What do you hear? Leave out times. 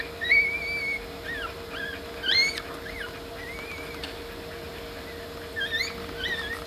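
Five-day-old kooikerhondje puppies squeaking and whimpering as they nurse.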